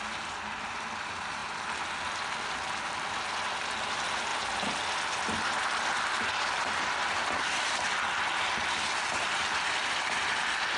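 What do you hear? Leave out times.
Chicken pieces, onions and curry leaves sizzling in oil in a kadai while being stirred with a steel spoon.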